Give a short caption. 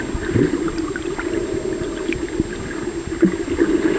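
Muffled underwater water noise picked up by a camera held below the surface while snorkelling, with a few sharp knocks and a faint steady high whine.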